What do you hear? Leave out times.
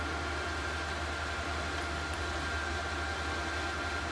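Small induction heater running steadily while melting bronze in a graphite crucible: a constant high whine over a hiss and a low hum.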